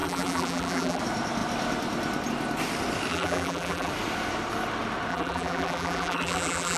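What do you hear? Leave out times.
Kintetsu "Aoniyoshi" electric train approaching and passing.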